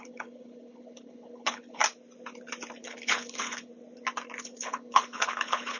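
Cardboard box and plastic packaging of a children's tablet being cut with scissors and pulled apart: scattered clicks, snips and crinkling rustles, busier in the second half, over a steady low hum.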